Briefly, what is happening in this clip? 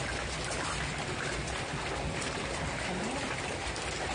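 Crispy fried chicken being bitten and chewed: scattered small crunches and clicks over a steady background hiss.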